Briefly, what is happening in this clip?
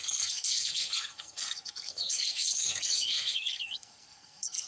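A flock of budgerigars chattering and chirping in dense, overlapping bursts.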